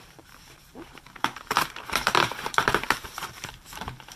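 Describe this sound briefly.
A perforated cardboard advent-calendar door being pried and torn open by hand.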